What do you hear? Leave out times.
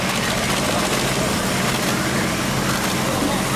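A steady low mechanical hum with scattered voices over it.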